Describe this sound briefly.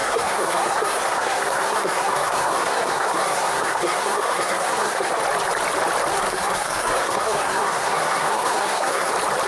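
Shallow river rushing steadily over rocks, with a steady high-pitched trill of crickets behind it.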